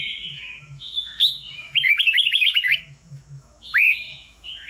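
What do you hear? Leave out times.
Red-whiskered bulbul singing.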